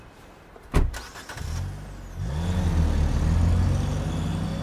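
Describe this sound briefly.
Car door clicking open.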